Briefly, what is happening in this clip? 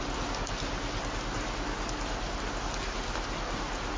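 Steady rain falling, a constant hiss dotted with many small drop ticks.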